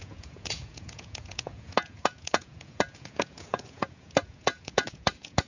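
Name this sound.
clicks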